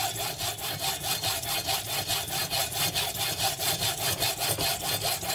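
Hand hacksaw cutting through the threaded metal rods of speaker screw-post terminals, in steady back-and-forth strokes about three times a second. The sawing stops abruptly at the very end.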